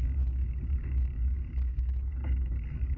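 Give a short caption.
Loud, steady wind rumble on the microphone of an action camera riding on a mountain bike, with faint ticks and rattle from the bike rolling over the gravel track.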